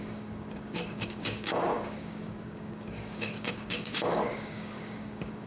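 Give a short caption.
Slicing raw potatoes into thick rounds with a TOPS XcEST Alpha survival knife.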